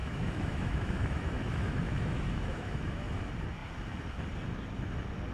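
Steady wind rushing over the microphone of a camera carried in paraglider flight, a rumbling noise heaviest in the low end.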